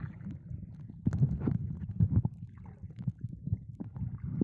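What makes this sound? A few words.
underwater bubbles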